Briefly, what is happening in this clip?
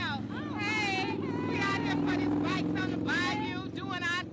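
A motorcycle engine running close by.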